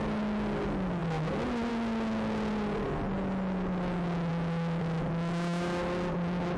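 Race car engine running hard, heard from inside the cabin, loud and constant over road and wind noise. Its note dips briefly about a second in, then drops lower about three seconds in and holds steady.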